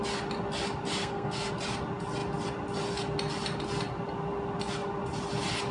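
Aerosol spray paint can spraying in a quick series of short hissing bursts, with a couple of longer sprays near the end: light mist coats laid on to keep fisheye from showing where chrome shows through.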